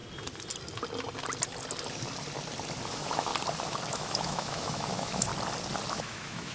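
Kachuris deep-frying in a wok of oil, the oil bubbling and crackling steadily around the dough as more are slid in.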